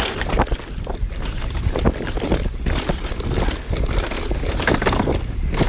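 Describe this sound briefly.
Wind buffeting a GoPro action camera's microphone during a fast mountain-bike descent on a dirt trail, a steady low rumble. Over it, the Knolly Delirium full-suspension bike's tyres crunch and skid on dirt and its chain and frame clatter over bumps in frequent sharp knocks.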